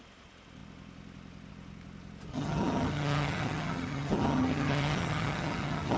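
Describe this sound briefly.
Mercedes-AMG G 63's 4.0-litre twin-turbo V8 breathing through a Baq Exhaust cat-back system with its exhaust valves closed.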